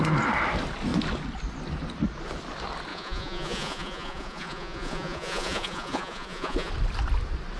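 Rustling, scraping and scattered footfalls of someone clambering down a steep, overgrown riverbank, with a loud scuffle at the start and river water running underneath. Wind buffets the microphone near the end.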